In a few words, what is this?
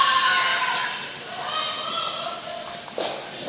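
curler shouting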